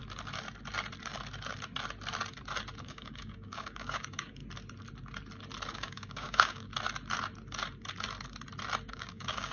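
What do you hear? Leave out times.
3x3 Rubik's Cube being solved by hand, its plastic layers clicking and clacking in quick, uneven runs as they are turned, with a couple of brief pauses.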